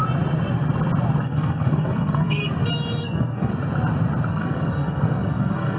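Road traffic with a steady engine rumble, and two short shrill beeps about two and two and a half seconds in.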